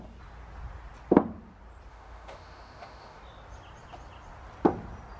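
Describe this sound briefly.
Timber corner braces being set down on a concrete slab.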